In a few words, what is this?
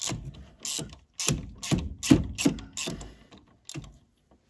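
ratchet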